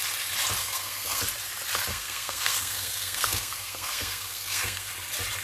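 Pieces of chicken, burger meat and meatballs sizzling in a pan as they are stirred and tossed, with irregular scrapes and knocks of the utensil against the pan about twice a second over a steady sizzle.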